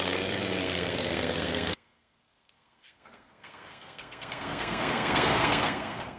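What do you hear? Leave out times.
Engine of a homemade scaled tracked tank running steadily and loudly as the tank is backed off its trailer.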